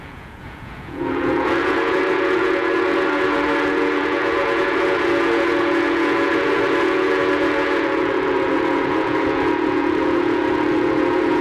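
Steam whistle of Western Maryland Scenic Railroad 1309, a 2-6-6-2 Mallet steam locomotive, blowing a chord of several tones. One long blast starts about a second in and holds for about ten seconds, followed by a short toot.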